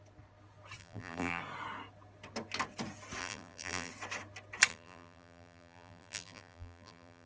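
Light metal clicks and knocks with two brief sliding scrapes, from handling the open drive bay of an HP ProLiant ML350p Gen8 server chassis.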